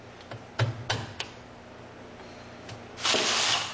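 Three knocks as a glow-plug igniter is pushed onto the burnt HPI Savage 25's nitro engine, then about three seconds in a loud noisy burst of just under a second as the engine is cranked over to start it; the engine starts running right at the end.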